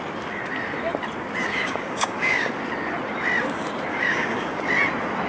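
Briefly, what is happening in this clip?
A flock of waterbirds calling.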